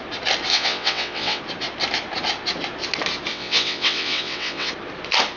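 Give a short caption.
Hand scraping and rubbing on a fibreglass cowl shell and its foam plug, with scattered clicks and a few sharp knocks, as a knife blade scrapes the foam out from inside the shell.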